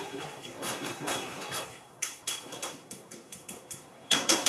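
A spoon scraping and tapping against a frying pan as it pushes setting omelette egg around. It scrapes at first, then turns into a run of quick taps that come faster and louder near the end.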